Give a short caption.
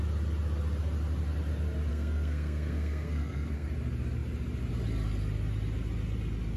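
Heavy diesel truck engines pulling loaded trucks through a steep hairpin bend.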